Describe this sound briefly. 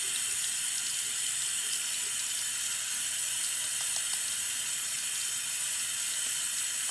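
Water running steadily from a sink tap, used to wet the face before cleansing.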